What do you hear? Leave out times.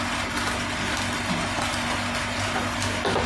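Raw rice grains crunching between the teeth: a few scattered sharp crunches over a steady background hiss and low hum.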